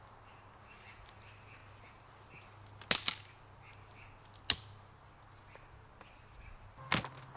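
Sharp chopping strikes, a quick pair about two and a half seconds in, another about a second and a half later, and one more near the end, over faint bird chirps.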